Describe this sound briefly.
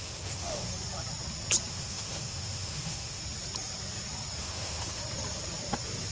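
Steady insect chorus: a continuous high buzz held at two pitches, with a few short, sharp clicks scattered through it.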